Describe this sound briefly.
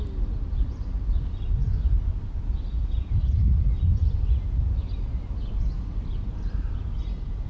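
Wind buffeting the microphone in low gusts, with small birds chirping over it in many short, repeated calls.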